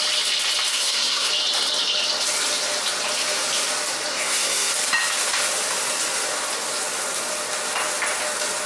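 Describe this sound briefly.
Stir-frying in a wok over a restaurant wok burner: sliced onions and pork sizzling steadily in hot oil, with a metal ladle clanking and scraping against the wok in two short bursts.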